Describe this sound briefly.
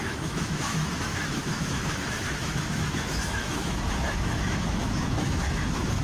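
Rake of BCNA covered freight wagons rolling past close by, their wheels clattering rhythmically over rail joints above a steady low rumble. The sound swells as the last wagons and the brake van go by.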